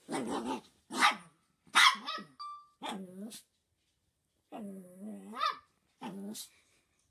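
Chihuahua barking and yapping at a cat, about seven sharp barks in a row. One longer, drawn-out bark rises in pitch at its end, shortly before a final bark.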